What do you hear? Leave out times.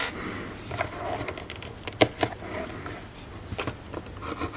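Small cardboard box being handled and opened by hand: scattered light clicks and taps of the card and its flaps, with faint rustling in between.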